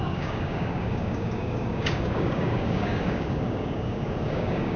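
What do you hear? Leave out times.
New York City subway train in an underground station: a steady rumble and hiss.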